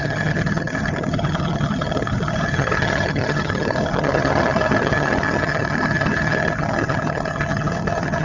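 Helicopter turbine and rotors running, heard from inside the cabin: a loud, steady drone with a constant high whine over a low rumble.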